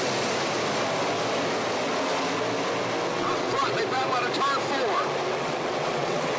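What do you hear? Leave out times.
A pack of dirt-track sportsman late-model race cars running at speed together, their V8 engines blending into one dense, steady noise with engine pitches rising and falling as cars pass through the turns.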